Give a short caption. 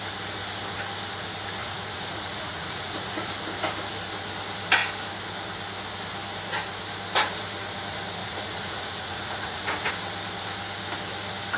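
French fries deep-frying in the basket of a commercial electric deep fryer: the oil bubbles and sizzles steadily.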